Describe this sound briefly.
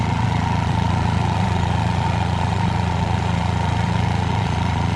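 Pro Quip 23 HP gasoline engine driving a 300-amp welding generator, running steadily under welding load, with the crackle of the stick-welding arc over it.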